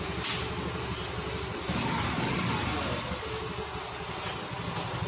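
TVS Jupiter scooter's single-cylinder four-stroke engine running on its first start-up test after a rebuild with a rebore and new piston, with the throttle opened briefly about two seconds in before it settles again.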